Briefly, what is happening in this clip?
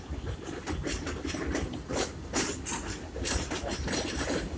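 R62A subway train passing on an elevated steel structure: a low rumble with irregular clicking and clattering over it.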